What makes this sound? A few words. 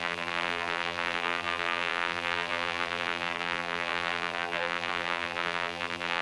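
audience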